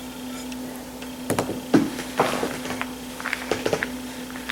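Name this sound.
spoon and bowl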